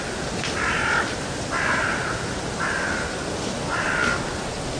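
A crow-family bird calling five times, about once a second, faint in the forest.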